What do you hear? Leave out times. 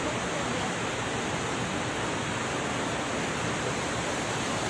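Large waterfall cascading over rock ledges: a steady, even rush of falling water.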